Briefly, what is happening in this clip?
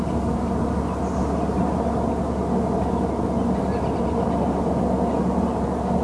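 Steady low rumble with a few even hum bands, like distant machinery.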